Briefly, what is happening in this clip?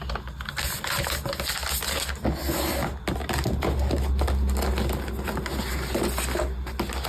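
Paper envelopes rustling and being flicked through by hand in a clear plastic storage box, with many small clicks and taps of handling.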